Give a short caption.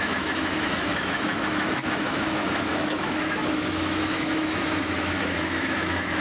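Caterpillar 385BL ME excavator working: its diesel engine runs steadily, with a higher whine that comes and goes several times as the boom and bucket are worked.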